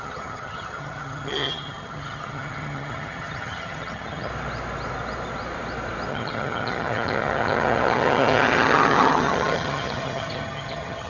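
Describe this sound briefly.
A short car-horn toot.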